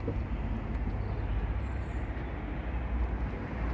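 Steady outdoor background noise: a low rumble under a soft, even hiss, with no distinct knocks or clicks.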